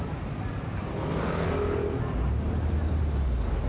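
City street traffic: a motor vehicle passing on the road, with a steady low rumble setting in a little past halfway.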